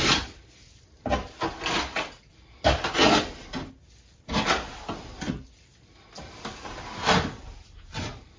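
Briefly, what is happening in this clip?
Hand trowel scraping glass-tile thinset mortar onto a wall and smoothing it, a run of uneven strokes with short pauses between them.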